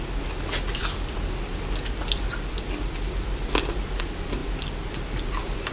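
A person biting into and chewing fried chicken wings: irregular sharp crunches, a few louder than the rest, with chewing in between.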